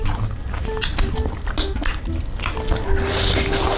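Close-miked eating sounds: sharp, scattered clicks and crunches of chewing and of fingers working food on a metal plate, with a short hissy stretch about three seconds in.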